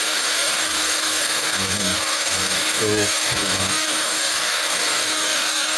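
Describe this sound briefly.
Silca 007-A portable key duplicating machine running steadily, its electric motor and cutter wheel spinning with a constant hum and hiss.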